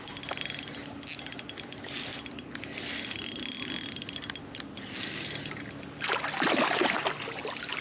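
A fishing reel being wound in steadily with a light mechanical whir and clicks as a hooked bass is brought to the kayak. About two-thirds through comes a louder stretch of irregular splashing and thrashing as the fish is landed.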